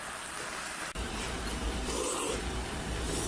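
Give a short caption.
Marinated beef short ribs and garlic cloves sizzling on a round griddle.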